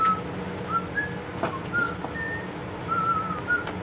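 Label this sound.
whistling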